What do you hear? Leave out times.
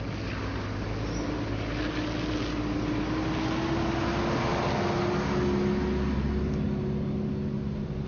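4WD's engine running under load while driving a dirt track, with steady tyre and track noise.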